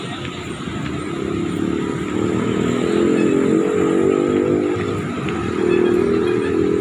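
Street traffic: a motor vehicle's engine running past, growing louder from about one and a half seconds in and easing off near the end.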